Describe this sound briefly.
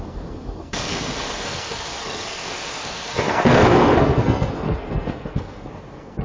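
Heavy rain pouring steadily.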